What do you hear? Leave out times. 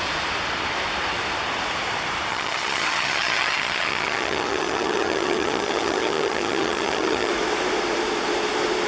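Jet engines of a four-engined Airbus A340 at taxi power: a steady whine and rush as the airliner rolls past.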